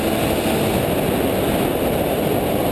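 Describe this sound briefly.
Moped engine running steadily under throttle, heard from on the bike, over rough wind and trail noise.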